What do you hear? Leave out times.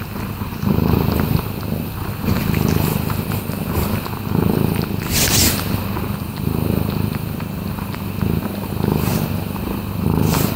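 Domestic cat purring steadily while suckling on a crocheted scarf.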